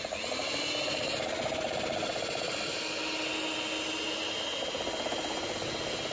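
Electric mixer running steadily, its beater churning liquid turmeric soap batter in a bowl.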